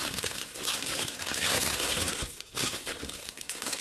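Clear plastic packaging of a diamond-painting keychain kit crinkling in the hands as it is picked up and handled, irregular and stop-start, with a brief lull about two and a half seconds in.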